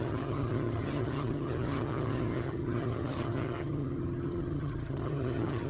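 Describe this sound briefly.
Red Honda ATV engine running under way on a dirt trail, its pitch rising and falling as the throttle is worked, with clatter and knocks from the machine over bumps.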